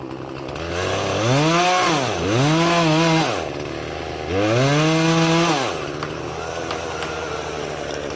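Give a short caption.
Two-stroke chainsaw running and revved hard several times, its pitch climbing and dropping with each squeeze of the throttle.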